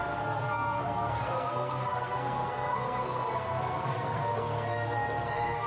Anyksciai, Lithuania, Halloween park
Walk through Halloween amusement park. Sennheiser ambeo headset.
1 November 2021, ~14:00